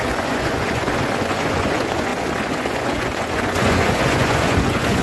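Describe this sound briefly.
Heavy rain falling on the tent fabric, heard from inside the tent.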